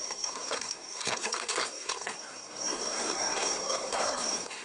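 Traditional wooden hand loom being worked to weave brocade: irregular wooden knocks and clacks from the beater and treadles, then a rustling stretch in the second half, with a thin steady high tone behind.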